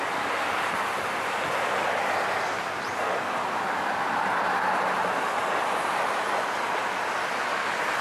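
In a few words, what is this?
train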